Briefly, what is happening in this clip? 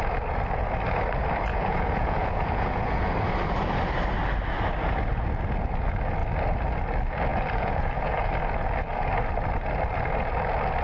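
Steady wind rush and road rumble on a moving bicycle, heard through a handlebar-mounted GoPro Hero 3 in its housing.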